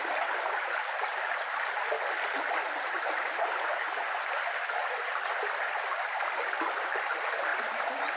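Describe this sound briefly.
Shallow brook flowing and babbling steadily over its bed. Faint short bird chirps come now and then.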